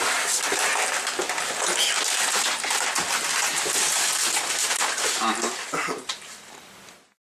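Indoor handling noise: scattered small clicks, knocks and rustling with brief faint voices, which cut off abruptly about six and a half seconds in.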